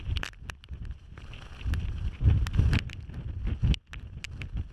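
Gusty wind buffeting the microphone in swelling low rumbles, strongest in the middle, with scattered sharp ticks.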